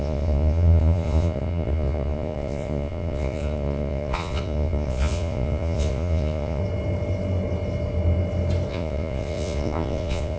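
Close-up eating sounds: fingers mixing rice and curry on a steel plate and chewing, with a few sharp clicks, the loudest about four seconds in. A steady hum runs underneath.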